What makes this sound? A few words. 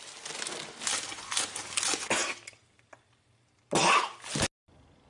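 salad greens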